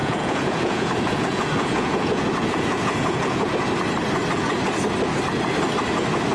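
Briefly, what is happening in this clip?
Train passing through a railroad grade crossing.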